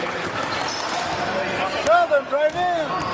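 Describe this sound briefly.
Basketball being bounced on a hardwood gym floor during a game, with the steady echoing chatter of players and spectators in a large hall.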